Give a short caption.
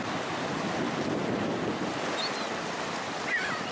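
Water rushing and splashing along the hull of a passing general cargo ship, with wind buffeting the microphone.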